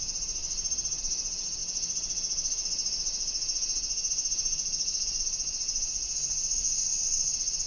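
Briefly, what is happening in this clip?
Chorus of summer cicadas: a steady, high-pitched, continuous buzzing drone.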